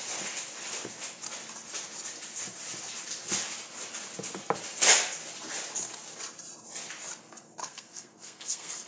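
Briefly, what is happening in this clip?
Hands pressing and spreading pizza dough in a round metal baking pan: soft rubbing and patting, with irregular light taps and knocks as the pan shifts on the countertop.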